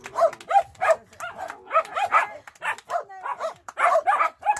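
Several Hungarian Puli dogs barking over and over, their barks overlapping, with hands clapping among them.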